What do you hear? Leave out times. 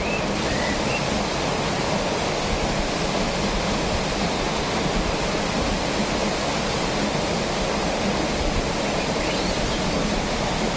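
Water rushing steadily through the sluice and under an undershot waterwheel of Corten steel as it turns, an even noisy rush with no let-up.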